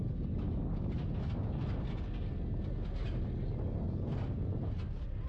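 Mazda light truck driving over a rough dirt road, heard from on board: a loud, steady rumble of engine and road noise with frequent rattles and knocks from the bouncing vehicle.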